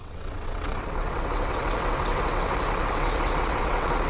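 Semi-truck diesel engine running under load as the tractor-trailer pulls forward from a stop, tugging against the trailer to check the coupling. The engine note shifts about a second in.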